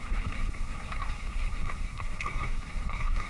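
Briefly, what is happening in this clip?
Mountain bike ridden over a rough gravel and grass field track: a steady low rumble from the tyres and wind on the microphone, with frequent small rattles and clicks from the bike.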